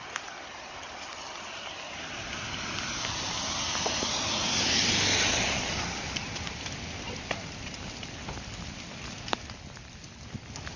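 A car passing on the wet street: tyre hiss on the flooded road swells for several seconds, peaks about halfway through and fades, over a steady wash of rain, with a few sharp ticks.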